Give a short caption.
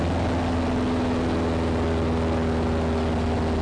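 Small propeller plane's engine and propeller droning steadily, heard from inside the cabin.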